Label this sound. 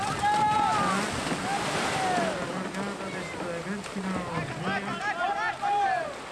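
horn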